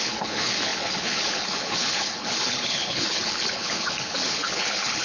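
Dry leaf litter rustling and crackling in short irregular bursts as the monkeys shift and move in it, with a louder crackle twice near the end.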